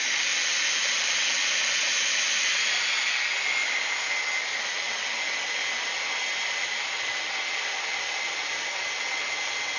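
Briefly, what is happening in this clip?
Small electric mini chopper's motor whirring steadily as it purees cooked zucchini, oil and basil into pesto.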